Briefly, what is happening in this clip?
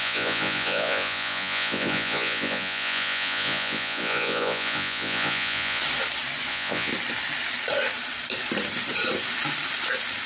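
Shredded cabbage sautéing in a pan: a steady sizzle, while a spatula stirs and tosses it, scraping and knocking against the pan at irregular intervals.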